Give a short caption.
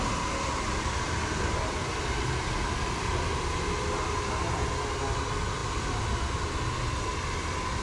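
Hand-held hair dryer blowing steadily: a constant rush of air with a steady whine from its motor.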